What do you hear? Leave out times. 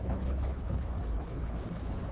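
A car driving through heavy rain on a wet road, heard from inside the car.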